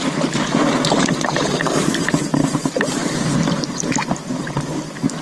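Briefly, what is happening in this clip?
Shallow stream water splashing and sloshing, with many scattered small knocks and rustles from wading and gear handling, as a small hooked fish is brought in to a landing net.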